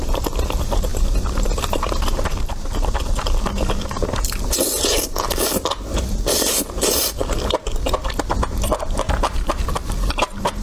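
Close-miked eating of saucy meat-wrapped enoki mushrooms: wet chewing with many quick clicks. There are two louder slurps as a bundle of enoki stems is sucked into the mouth, about four and a half and six seconds in.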